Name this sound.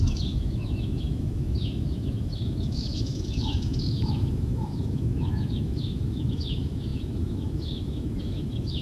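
bird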